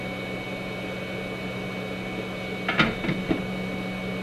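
Steady low electrical hum with a faint high-pitched whine above it.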